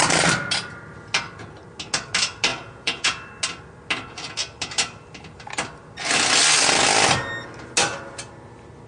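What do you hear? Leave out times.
Cordless ratchet running in two bursts.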